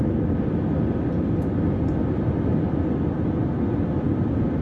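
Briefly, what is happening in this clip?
Cabin noise of an Airbus A321 climbing after takeoff: a steady low rumble of the jet engines and rushing air, heard from a window seat over the wing, with a faint steady whine above it.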